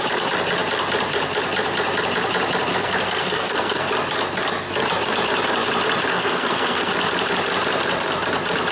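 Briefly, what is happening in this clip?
Stuart 5A model vertical steam engine running fast on compressed air, with a rapid, steady beat of exhaust and clatter of valve gear.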